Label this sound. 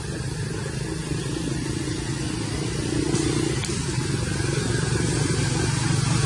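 motor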